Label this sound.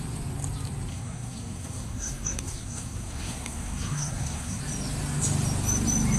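birds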